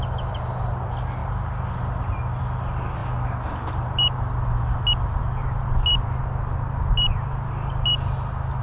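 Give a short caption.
Wind rumbling on the microphone.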